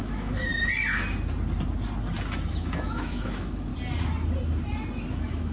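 Steady low rumble and hum inside a suburban train carriage, with faint chatter from other passengers. A brief high-pitched sound comes about half a second in.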